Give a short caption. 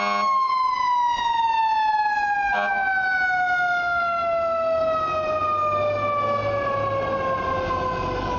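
Fire truck siren held at a steady high pitch alongside a low horn blast.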